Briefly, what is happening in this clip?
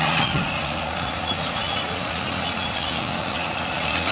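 Massey Ferguson 1035 DI tractor's diesel engine running steadily as the tractor drives over dirt, with an excavator's engine running behind it.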